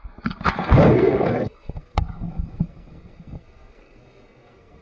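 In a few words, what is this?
splash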